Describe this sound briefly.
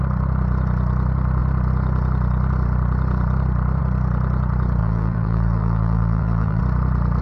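Triumph Daytona 675 sportbike's three-cylinder engine running on track, heard from a camera mounted on the bike. The sound is loud and steady, with little change in pitch.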